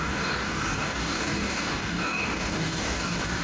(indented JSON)
{
  "title": "lippstadt, locksmithery/metalworking",
  "description": "recorded june 23rd, 2008.\nproject: \"hasenbrot - a private sound diary\"",
  "latitude": "51.67",
  "longitude": "8.37",
  "altitude": "79",
  "timezone": "GMT+1"
}